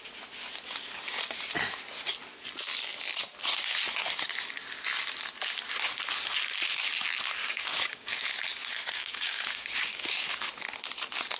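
Pokémon trading card blister pack being opened by hand: plastic and foil packaging crinkling and tearing, with many sharp crackles, busiest from about two and a half seconds in.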